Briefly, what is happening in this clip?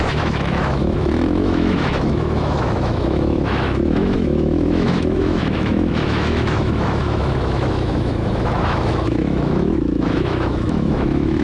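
KTM 450 EXC-F's single-cylinder four-stroke engine running under way on a dirt trail, its pitch rising and falling as the throttle opens and closes.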